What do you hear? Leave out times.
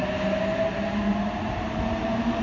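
Electric suburban train pulling away from the platform, its traction motors whining in several tones that climb slowly in pitch as it gathers speed, over a steady rumble of wheels on rail.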